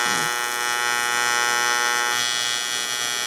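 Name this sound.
TIG welder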